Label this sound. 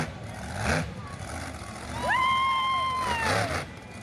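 monster truck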